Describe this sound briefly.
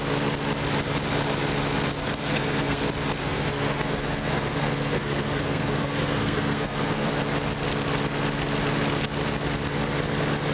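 Light aircraft's engine running steadily in flight, a constant drone with rushing wind noise over the microphone.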